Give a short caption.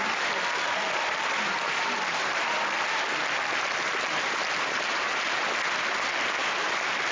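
A large theatre audience applauding steadily during curtain-call bows.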